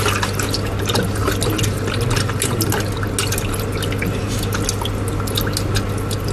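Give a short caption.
Hands rubbing and massaging raw chicken pieces in a bowl of water in a sink.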